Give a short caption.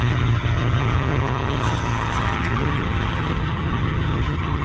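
Camaro street stock race car's engine at racing speed, heard from inside the car, its revs rising and falling over and over as it accelerates down the straights and lifts for the turns.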